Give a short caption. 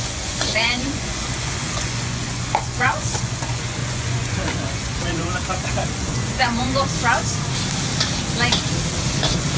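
Metal spatula scraping and clanking against a carbon-steel wok as pad thai noodles are stir-fried, with steady sizzling of oil.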